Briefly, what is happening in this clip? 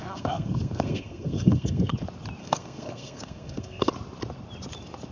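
Tennis rally on an outdoor hard court.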